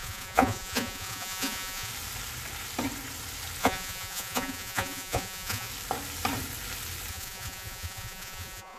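Prawns sizzling in oil in a nonstick pan while a wooden spatula stirs them, scraping and knocking against the pan about a dozen times over the first six or so seconds. The sizzle carries on steadily and then drops out briefly near the end.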